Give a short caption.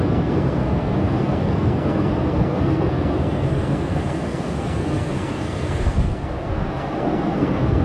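Shallow mountain river rushing steadily over rocks and rapids, with wind rumbling on the microphone.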